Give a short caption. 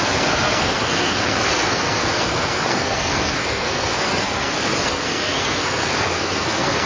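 Heavy rain pouring down: a loud, dense, steady hiss of falling water.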